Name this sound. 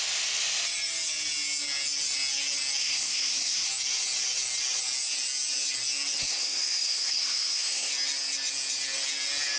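angle grinder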